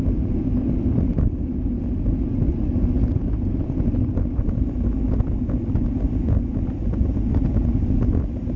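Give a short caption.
Steady rushing wind buffeting on the microphone of a GoPro Hero Session mounted on a road bike riding at speed, mixed with road-tyre noise on asphalt.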